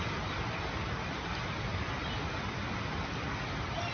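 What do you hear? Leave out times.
Steady rain falling: a dense, even hiss of drops with a few faint ticks of individual drops.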